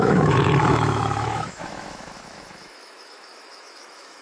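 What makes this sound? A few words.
cowbell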